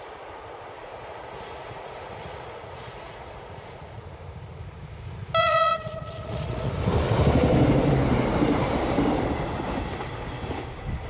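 VT628-class diesel multiple unit approaching with a slowly rising rumble and sounding one short horn blast about halfway through. It then passes close by, its wheels and engine loud for a few seconds before the sound fades away.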